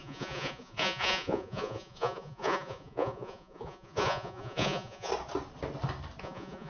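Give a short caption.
A hockey card box being unboxed by hand: the cardboard outer box slid off and the black inner box opened, giving a run of sharp knocks, clicks and taps with a few longer scraping slides.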